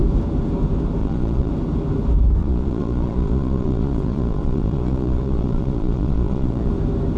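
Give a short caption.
Cabin noise of a Boeing 737-500 taxiing: its CFM56 engines hum steadily at idle over a low rumble from the rolling aircraft.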